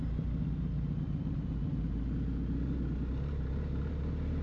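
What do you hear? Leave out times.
BMW R1250GS boxer-twin engine running at low speed through an SC-Project SC1-R GT exhaust, steady throughout.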